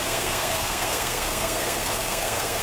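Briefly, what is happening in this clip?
Water falling in thin streams down a rock face and splashing, a steady, even rush that does not change.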